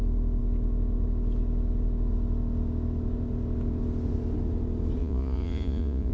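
Steady low hum of a stationary diesel train idling, heard from inside the passenger carriage. A brief faint higher sound comes about five and a half seconds in.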